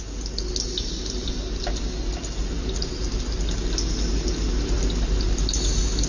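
Rain falling, with scattered drops dripping, growing gradually louder.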